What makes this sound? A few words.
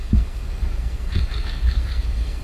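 footsteps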